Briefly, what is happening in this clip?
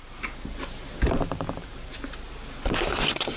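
A hard, tough pastry crust being bitten and handled.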